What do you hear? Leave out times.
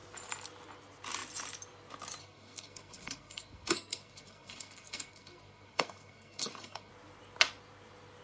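A pile of old, partly rusty metal screws clinking and jingling as hands rummage through it and pick screws out: irregular sharp clicks.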